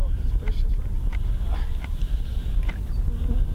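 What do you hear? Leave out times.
Wind buffeting the microphone outdoors on open water.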